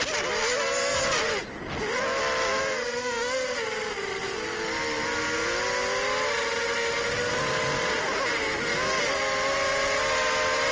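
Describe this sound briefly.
Racing quadcopter's four DYS 1806 2300KV brushless motors spinning 5030 props on a 3S battery, heard close from the onboard camera: a steady whine whose pitch dips and climbs again and again with the throttle.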